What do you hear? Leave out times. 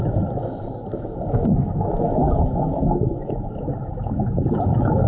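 Scuba diver breathing through a regulator underwater.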